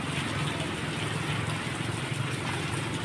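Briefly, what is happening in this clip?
Heavy downpour: a steady hiss of rain, with water streaming off the edge of a roof.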